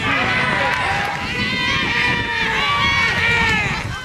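Several young baseball players' voices shouting and calling at once, overlapping and high-pitched, without a break.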